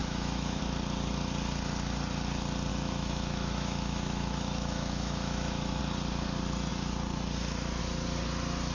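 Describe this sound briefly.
Small gas-engine pressure washers running steadily, with the hiss of high-pressure water spray on concrete.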